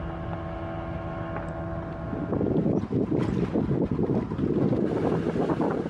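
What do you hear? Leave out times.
A pontoon boat's motor runs steadily under way.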